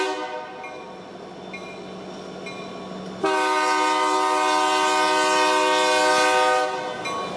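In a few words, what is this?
freight train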